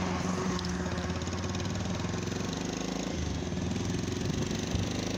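Vehicle engine running steadily while driving along a road, with road and wind noise; the engine note shifts a little past halfway through.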